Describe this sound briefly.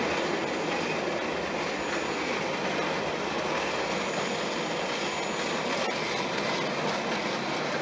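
Märklin gauge 1 HR Pacific tinplate model locomotive and two tinplate coaches running along tinplate track.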